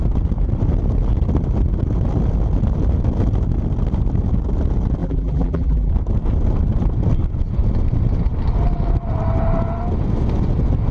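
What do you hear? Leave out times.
Wind buffeting the microphone of an open-top car driven hard on a racing circuit.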